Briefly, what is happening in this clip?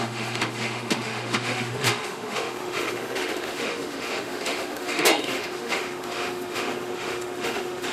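Antique Automatic Electric Washer Co. electric washing machine running.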